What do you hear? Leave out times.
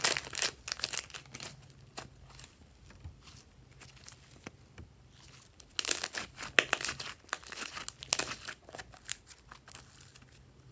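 Green glossy slime being squeezed by hand out of a plastic piping bag.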